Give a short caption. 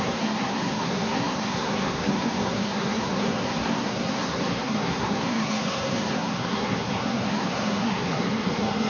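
Laguna Aflux 12 air filtration unit's fan running flat out: a loud, steady rush of air with a low hum underneath.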